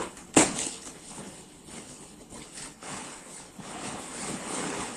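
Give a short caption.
Cardboard shipping box being opened with scissors: scattered sharp clicks, snips and knocks as the packing tape is cut and the flaps are handled.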